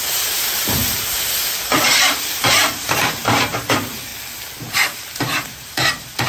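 Water sizzling and steaming on a hot steel griddle top while a metal scraper scrapes off caramelized teriyaki sauce sugars. A steady hiss comes first, then a series of short scraping strokes from about one and a half seconds in.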